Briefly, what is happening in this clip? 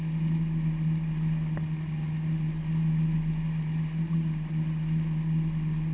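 Yamaha WaveRunner jet ski engine running steadily at cruising speed, a steady hum with a strong low note.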